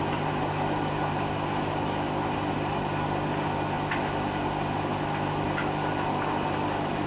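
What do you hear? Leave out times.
Hoover Dynamic Next front-loading washing machine on a delicates cycle.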